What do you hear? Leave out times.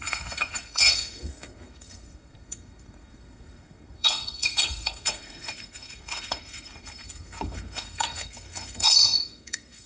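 Small metal parts and tools clinking and tapping as the head bolts are threaded by hand into a Husqvarna chainsaw's cylinder.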